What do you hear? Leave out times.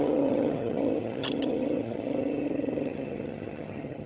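Dirt bike engine running close by as the bike is ridden.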